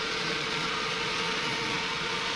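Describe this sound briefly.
CNC milling machine spindle running and a small end mill cutting a slot in a wooden CO2 dragster blank: a steady whine at a constant pitch over an even hiss.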